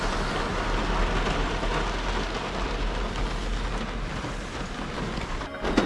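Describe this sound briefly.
Ford van driving, heard from inside the cabin.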